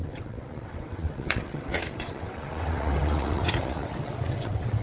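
Sharp metal clinks of a small socket wrench and loosened bolts as the cover over a Yamaha Mio scooter's kick-starter is unbolted, a handful of separate clicks, with a low rumble underneath from about three seconds in.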